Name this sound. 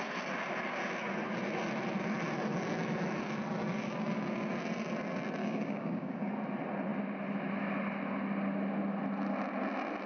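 jet aircraft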